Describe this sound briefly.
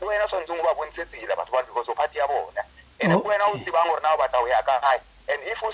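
Speech only: interview talk in a thin, radio-broadcast sound with little bass, broken by two short pauses.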